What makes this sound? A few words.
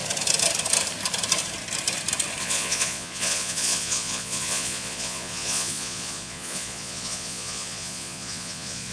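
rustling leaves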